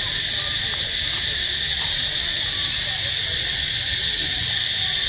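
Steady high-pitched drone of an insect chorus, unchanging throughout, over a low rumble.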